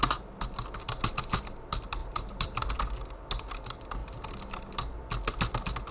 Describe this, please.
Sound effects > Objects / House appliances
CMPTKey-Blue Snowball Microphone, CU Typing Nicholas Judy TDC
Typing on a keyboard.
Blue-Snowball, Blue-brand, type, foley, keyboard